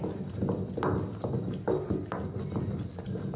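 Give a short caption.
Granite hand grinder (aattukal): the cylindrical grinding stone is turned round in the stone bowl, a continuous rumble of stone on stone broken by irregular sharp knocks, grinding sautéed spinach, tomato and tamarind into chutney.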